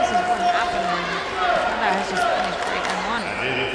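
A voice speaking over a steady murmur of an indoor arena crowd.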